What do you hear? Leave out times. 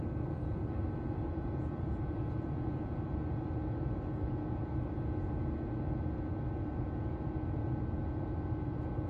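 Steady cabin drone of an airliner in flight: engine and airflow noise, a low even rush with several constant hum tones over it.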